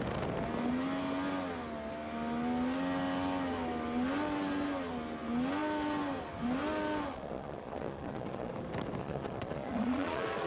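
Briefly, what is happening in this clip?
A homemade jet boat's 1100cc, 120 hp jet ski engine runs at high, steady revs driving the water jet.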